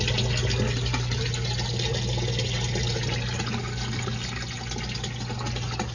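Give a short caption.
Water circulating and splashing in a homemade bait tank, over the steady low hum of a small submersible water pump.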